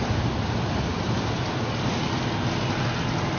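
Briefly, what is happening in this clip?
Flatbed laser cutting machine's pallet changer running, shuttling the slatted cutting tables loaded with aluminium sheets: a steady low mechanical noise.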